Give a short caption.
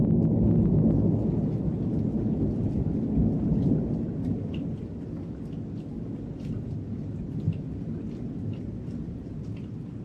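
Steady rain with a long roll of thunder.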